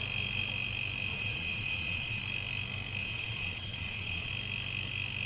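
Home-built 'silent' air compressor, a 1 HP hermetic refrigeration-type compressor pumping into a tank, running steadily with a low hum and a steady high whine.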